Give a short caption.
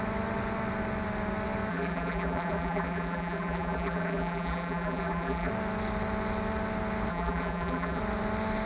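Hovering multirotor drone's electric motors and propellers: a steady whine with several held pitches that waver slightly, heard up close from the drone's own camera.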